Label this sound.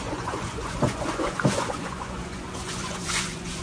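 kitten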